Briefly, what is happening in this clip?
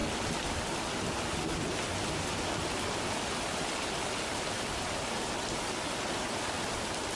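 Heavy rain pouring steadily on a street and rooftops during a thunderstorm.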